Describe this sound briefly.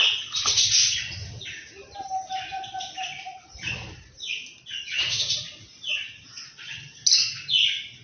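A group of Fischer's lovebirds chattering with rapid, shrill chirps and squeaks that come in bursts one after another, with barely a pause.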